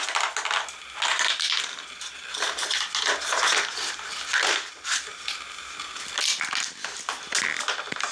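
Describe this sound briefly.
Dog nosing and pawing a plastic treat puzzle: irregular clicks and clatter of hard plastic lids and pieces, knocking against the board and the wooden floor.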